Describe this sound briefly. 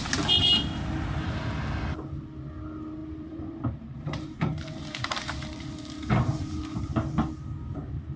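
Kobelco 220 excavator's diesel engine running steadily under load as the bucket digs into the hillside.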